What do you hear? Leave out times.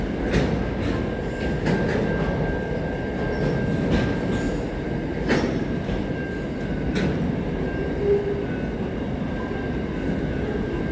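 Intermodal container wagons of a long freight train rolling past at steady speed, with a continuous rumble of wheels on rail and a thin steady whine.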